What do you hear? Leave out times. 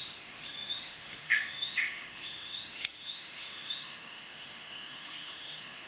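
Steady high-pitched chirring of insects.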